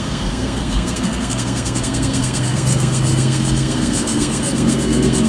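Graphite pencil scratching on sketchbook paper in quick, even back-and-forth shading strokes, several a second, starting about a second in. A faint low hum runs underneath.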